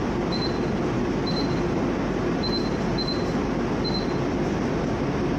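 MCZ Maestro pellet-stove control panel beeping as its buttons are pressed: five short high beeps over about four seconds, over steady background noise.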